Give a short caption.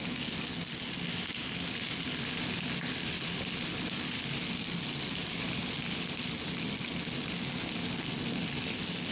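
Onion wedges sizzling in oil in a nonstick frying pan, stirred with a wooden spatula.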